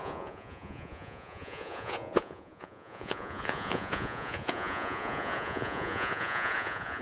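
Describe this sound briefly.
Hard aggressive inline skate wheels (USD Aeon 60 skates) rolling on concrete, with sharp clacks and knocks from the skates hitting the ground.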